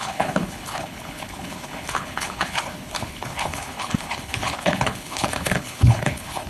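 A dog and a cat crunching dry kibble from a plastic tub: a run of many short, sharp crunches. Near the end come two louder low thumps, the second one longer.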